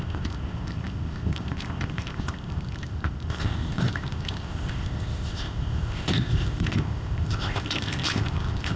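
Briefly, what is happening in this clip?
Water splashing and sloshing in a plastic basin as peeled sweet potatoes are washed by hand, with scattered short splashes and knocks of the tubers.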